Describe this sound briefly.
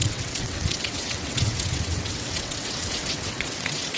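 Heavy rain falling steadily, pattering on paving and water surfaces, with water running off a roof edge.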